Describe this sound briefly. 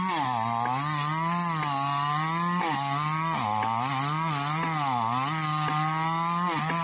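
Small two-stroke chainsaw cutting into the trunk of a large pulai tree.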